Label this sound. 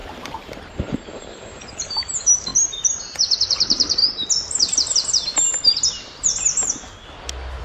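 bird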